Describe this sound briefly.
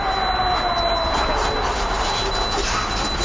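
Semi-truck braking hard under automatic collision-mitigation braking from about 50 mph, heard from inside the cab: heavy road and brake noise with a whine that falls in pitch as the truck slows. A steady high warning tone sounds over it.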